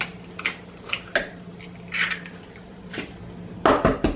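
Eggs being tapped, cracked and their shells handled over a plastic mixing bowl: a run of short, sharp clicks and cracks, with the loudest cluster near the end.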